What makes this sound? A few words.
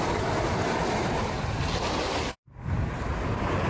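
sea waves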